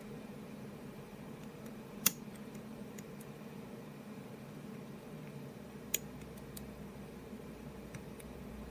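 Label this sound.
lock pick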